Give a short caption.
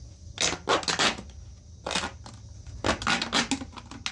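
Thin plastic water bottle crackling and snapping in many sharp cracks as it is cut open with a knife.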